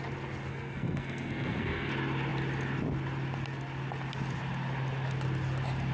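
Douglas C-47 twin radial piston engines droning steadily as the transport flies low on its landing approach, gear down.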